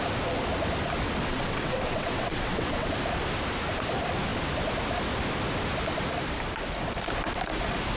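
Steady low hiss of room tone picked up by the camera's microphone. A few sharp clicks and knocks come about six and a half to seven and a half seconds in.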